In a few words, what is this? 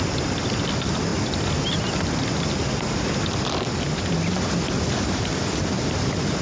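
outdoor ambience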